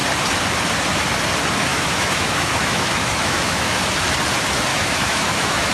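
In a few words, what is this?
stream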